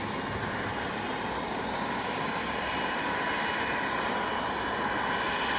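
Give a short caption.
Eurocopter BK117 helicopter running on the ground with its main rotor turning, before takeoff. Its twin turbine engines give a steady whine with a high tone over the rushing rotor noise, swelling slightly in loudness a few times.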